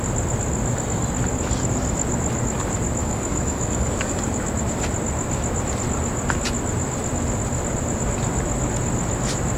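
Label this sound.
insects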